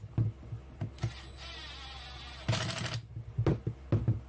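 Cordless impact driver running in several short bursts, driving screws into a plastic battery-pack case to close it up. A few sharp knocks come near the end.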